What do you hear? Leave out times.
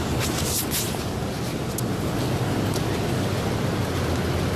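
Steady rushing noise of a river in flood, with wind on the microphone.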